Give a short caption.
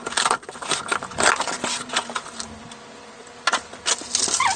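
A box cutter slits packing tape on a cardboard box, making a busy run of scratches, rips and clicks.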